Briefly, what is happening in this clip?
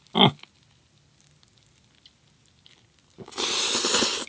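Close-miked chewing of a Beyond burger topped with enoki mushrooms: wet mouth clicks and smacks.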